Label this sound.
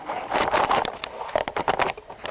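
knocks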